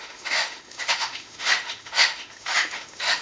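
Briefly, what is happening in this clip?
Hand-twisted pepper mill grinding peppercorns.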